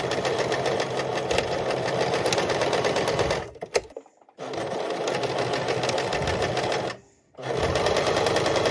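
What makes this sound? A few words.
sewing machine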